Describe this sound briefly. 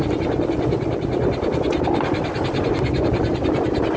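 A fishing boat's motor running with a steady rumble.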